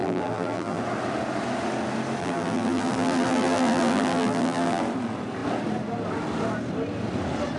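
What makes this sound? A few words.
race car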